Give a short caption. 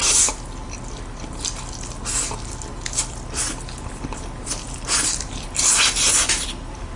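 Close-miked chewing of fried instant noodles, wet mouth sounds with scattered small clicks and a few louder bursts.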